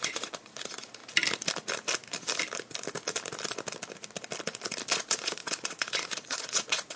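Plastic powder packet crinkling as it is squeezed and shaken to empty its powder into a plastic tray: a rapid, uneven run of crackles that stops near the end.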